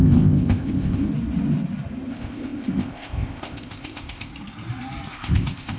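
Ramsagor Express passenger train running, heard from its open door: a loud, uneven low rumble with wind on the microphone, and a spell of rapid faint ticking about halfway through.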